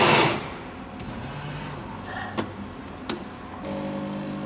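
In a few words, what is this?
coffee grinder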